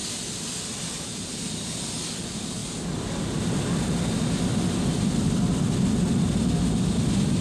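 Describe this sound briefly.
Automatic tunnel car wash heard from inside the car: water jets spraying against the windshield and body over the steady rumble of the wash machinery.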